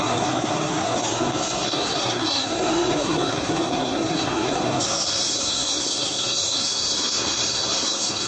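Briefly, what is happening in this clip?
Homemade table circular saw ripping a trembesi log lengthwise, its blade driven by a steadily running motor.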